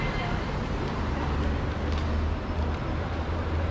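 Steady low rumble of city street traffic, with people's voices in the background.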